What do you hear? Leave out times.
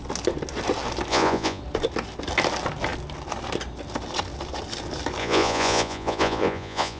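Plastic cling wrap being pulled, stretched and crinkled over a glass bowl.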